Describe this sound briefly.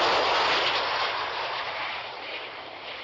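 Eurofighter Typhoon's twin EJ200 jet engines on a landing pass.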